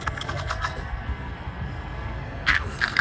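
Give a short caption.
Two French bulldogs play-wrestling, making rapid noisy grunts in three spells.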